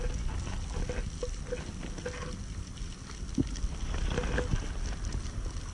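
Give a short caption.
Underwater sound of a freediver moving through the water: a low rumble of water rushing past the camera housing, with scattered clicks and crackles.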